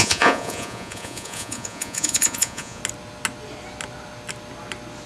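Soldering iron tip working at the fine pins of a surface-mount SRAM chip, reflowing a solder bridge: faint scattered clicks and ticks, two sharper ones near the start and a quick run of small ticks around the middle.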